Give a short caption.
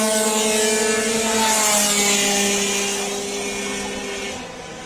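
Racing scooters passing at full throttle, each engine note dropping in pitch as it goes by.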